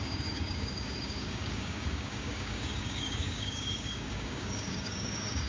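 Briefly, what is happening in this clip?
Low-speed plastic shredder running: a steady, loud low rumble.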